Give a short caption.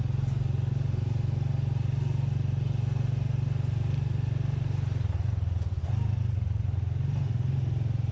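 A small motorcycle's engine runs at a steady, even speed, heard from the rider's seat.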